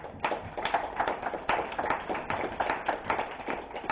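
Small audience applauding, with individual hand claps heard distinctly in a quick, irregular patter.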